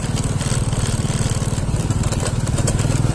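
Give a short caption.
A motor vehicle engine running steadily: a constant low drone with road noise over it.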